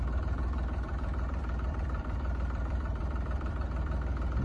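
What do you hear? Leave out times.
Tractor engine running in sections that cut from one to another.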